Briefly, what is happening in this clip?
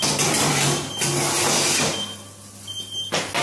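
Metal baking tray clattering and scraping as it is carried to an oven and slid in, with several loud clanks.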